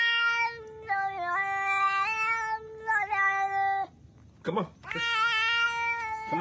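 Grey-and-white domestic cat yowling in long drawn-out meows. The first call holds one pitch for about four seconds with a few small dips, and a second, shorter call follows after a brief gap. Short, choppier calls come near the end.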